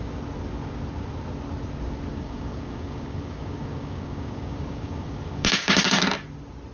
Sound effects > Objects / House appliances
Rolling die
Rolling a die on a wooden floor a couple of times. I left some space at the beginning so that people can do noise cancellation
board-game, wooden-floor